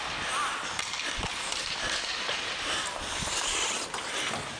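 Ice skate blades scraping across rink ice, with repeated sharp clacks and knocks of hockey sticks and pucks against the ice and boards.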